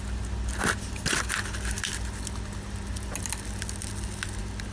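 Light metal clicks and taps from a steel vernier caliper and a vane of a BMW M57 power-steering pump rotor knocking together while the vane's protrusion is measured: four sharp clicks in the first two seconds, then a few fainter ones, over a faint steady low hum.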